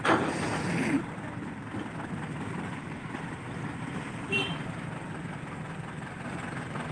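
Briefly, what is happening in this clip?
JCB 3DX backhoe loader's diesel engine running under load, its pitch rising and falling as the hydraulics work the backhoe arm and bucket in soil and broken road surface.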